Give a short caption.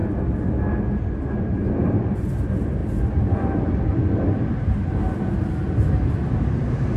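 Twin-engine jet airliner passing overhead: a steady rumbling roar with a faint whine running through it.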